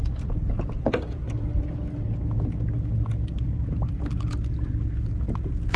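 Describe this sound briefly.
Steady low rumble of open water around a fishing kayak at sea, with many small clicks and knocks.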